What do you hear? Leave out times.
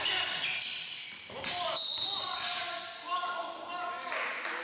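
Sounds of a basketball game in a gym: the ball bouncing on the hardwood floor, players' voices calling out, and brief high sneaker squeaks, all echoing in the hall.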